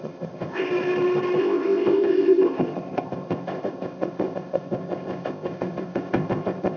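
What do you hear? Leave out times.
Steam locomotive running with a train.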